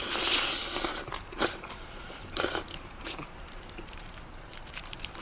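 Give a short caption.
A person eating spicy swimming crab with noodles close to the microphone: chewing and crunching.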